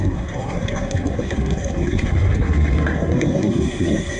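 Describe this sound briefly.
Underwater sound of a scuba dive: a steady low water rumble.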